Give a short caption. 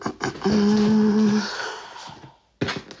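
A clear plastic storage box being handled and set down on a table.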